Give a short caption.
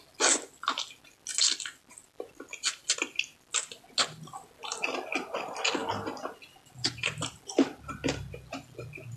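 Close-miked eating sounds: irregular wet chewing and lip smacks with short clicks as fried frog meat is picked off the bone by hand and chewed.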